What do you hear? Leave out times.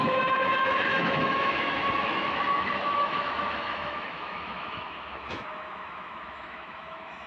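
A CP suburban electric multiple unit accelerating away from a station platform: the traction motors whine, rising slowly in pitch, over the rumble of wheels on rail.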